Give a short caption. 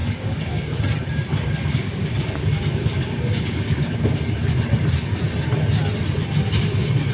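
Passenger train of Indian Railways LHB coaches running past.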